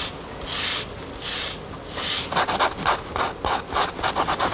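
Brass-bristle brush scrubbing sawdust out of the teeth and carving of a CNC-milled comb: a few slow strokes, then quick short strokes about five or six a second from about halfway.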